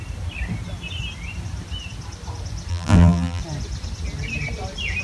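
Small birds chirping repeatedly over a faint, steady, high-pitched buzz and a low rumble. A single sharp thump about two and a half seconds in is the loudest sound.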